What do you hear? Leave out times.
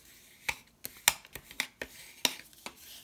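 Plastic scraper tool burnishing a fold in cardstock on a wooden tabletop: a dozen or so sharp, irregular clicks and taps with soft rubbing between them.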